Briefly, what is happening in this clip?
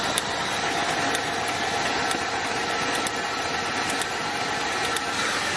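Starter motor cranking a Chevrolet Silverado engine with its spark plugs out and the fuel relay pulled.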